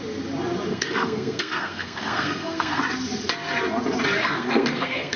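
Mutton keema sizzling as it is stir-fried in a large steel kadai. A flat metal spatula scrapes and knocks against the pan several times at irregular intervals.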